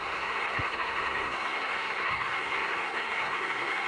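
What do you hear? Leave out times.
Electric mixer grinder running flat out, its motor and blades grinding a wet green chutney of coriander, mint and spices into paste. The steady whir cuts in abruptly and holds unchanged.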